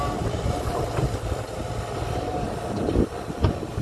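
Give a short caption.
Hitachi Zaxis 75 compact excavator's diesel engine running steadily, with a thin whine that comes and goes and a few short knocks as the bucket works a pile of wet black spoil.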